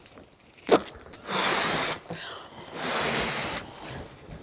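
Balloons being blown up by mouth: a quick intake of breath, then two long breaths blown hard into the balloons.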